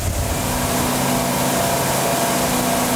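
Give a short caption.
Twin Mercury Verado 300 hp V8 four-stroke outboards running at speed with one exhaust muffler bypassed to show off their sound.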